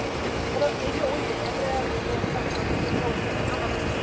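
Steady drone of a boat's engine with wind noise, heard on board while the vessel is moving over the water.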